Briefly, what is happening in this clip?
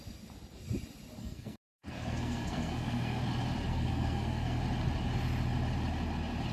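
NMBS class 41 diesel multiple unit idling at a platform: a steady low engine drone.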